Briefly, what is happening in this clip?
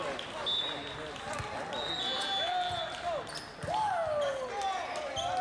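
Large-hall volleyball court ambience: many overlapping voices and calls.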